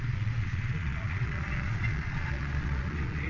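Motorcycle engine running at low revs as the bike creeps along in slow traffic: a steady low rumble.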